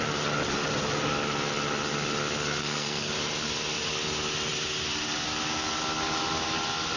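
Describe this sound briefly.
Bajaj Pulsar 200 NS single-cylinder engine running hard at high revs, heard from the bike itself, with wind rushing past.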